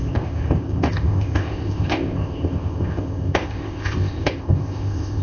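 Wooden spoon tapping and scraping against a plastic mixing bowl as cake batter is cut and folded, a scatter of short, irregular taps over a steady low hum.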